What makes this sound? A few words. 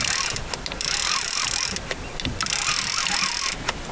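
fishing reel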